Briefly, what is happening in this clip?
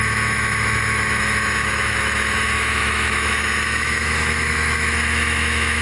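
Paramotor engine running steadily at high power.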